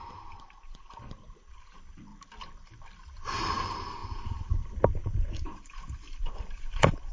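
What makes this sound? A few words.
water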